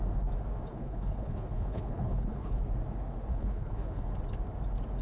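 Steady road and engine noise inside a car cruising at about 50 mph: a low, even rumble of tyres and engine heard through the cabin.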